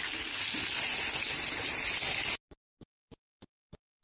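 A skewered row of small floured fish frying in hot oil in a pan, with a steady sizzle. The sizzle cuts off suddenly about two and a half seconds in.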